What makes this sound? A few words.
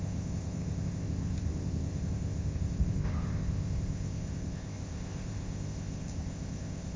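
hum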